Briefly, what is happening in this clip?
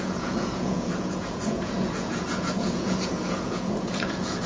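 Pencil sketching on watercolour paper: short, irregular scratching strokes of the lead across the paper.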